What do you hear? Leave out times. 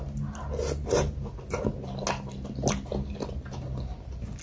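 Close-miked eating.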